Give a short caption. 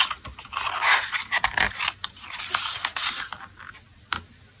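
Pages of a picture book being turned by hand.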